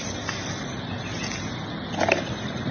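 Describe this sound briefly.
Night insects trilling steadily at a high pitch.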